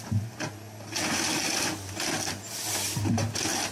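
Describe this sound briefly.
Forestry harvester working, its engine and hydraulics humming steadily while the harvester head's chainsaw cuts through a log in repeated rasping bursts, with sharp cracks in between.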